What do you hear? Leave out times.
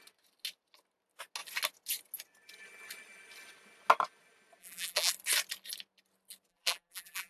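Kitchen knife chopping an onion on a wooden cutting board, in quick runs of taps with pauses in between.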